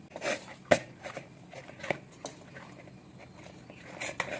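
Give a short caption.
Hands kneading a soft flour dough in a stainless steel bowl.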